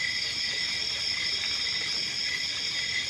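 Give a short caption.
Night insects calling steadily in a chorus of several high trills at different pitches. The lowest call pulses in an even rhythm throughout, and a few faint clicks are scattered through it.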